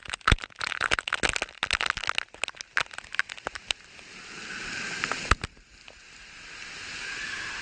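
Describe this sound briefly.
Waterfall water pouring down onto a lazy-river tube rider: a steady splashing hiss.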